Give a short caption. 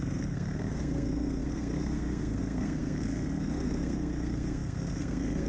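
Enduro dirt bike engine running at low to moderate revs on a trail, with the throttle opening and closing so the engine note rises and falls, heard close up from the camera rider's own bike.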